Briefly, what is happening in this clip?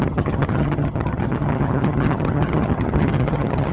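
Wind buffeting the microphone: a loud, steady rush of noise with constant gusty flutter.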